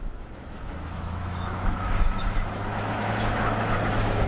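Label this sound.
bulldozer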